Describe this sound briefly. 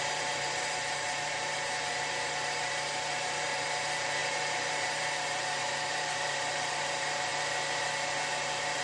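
Porter-Cable bench disc sander running steadily, its motor hum and disc noise even throughout, while a small wooden chair-spindle piece is held against the disc and sanded flat.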